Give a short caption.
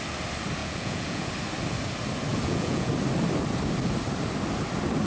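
Ocean surf breaking and washing onto a rocky cobble beach, a steady roar of waves, with wind buffeting the microphone.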